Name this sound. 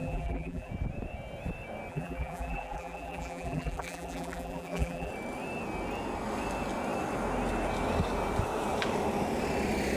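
level crossing alarm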